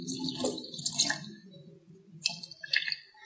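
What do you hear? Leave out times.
Water poured in a thin stream into a stainless steel mixing bowl of flour, measured out on a kitchen scale.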